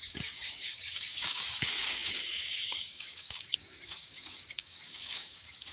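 Rustling and crinkling of the plastic and damp toilet-paper wrapping of an air-layered lemon branch as it is handled and peeled off, with small clicks, louder for a second or so near the middle. A steady high hiss runs behind it.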